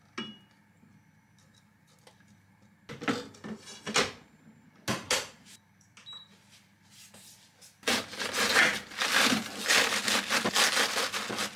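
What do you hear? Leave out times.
Kitchen prep sounds: bouts of crinkling and clattering, liquid poured from a plastic pouch into a rice cooker's inner pot.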